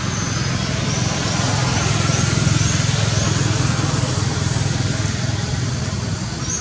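Steady low outdoor rumble that swells toward the middle and eases off again, with a run of short, faint high chirps from about half a second in and a couple more near the end.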